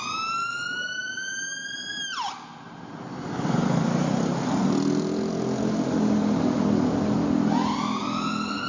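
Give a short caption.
Emergency sirens of Mercedes-Benz van ambulances responding on blue lights through city traffic, with traffic rumble between them. First a slow wail that rises and falls.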